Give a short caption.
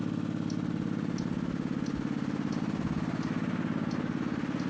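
Suzuki Katana GSX1100S air-cooled inline four idling through a hand-bent steel 4-into-1 exhaust with a straight-through aluminium silencer.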